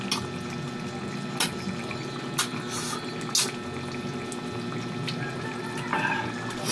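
Eating sounds of a man taking food by hand: about five short, wet mouth smacks and clicks spread a second or so apart, over a low steady hum.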